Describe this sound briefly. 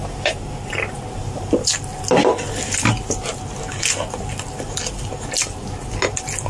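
Close-up eating sounds: chewing, biting and mouth clicks on grilled chicken, as short scattered noises.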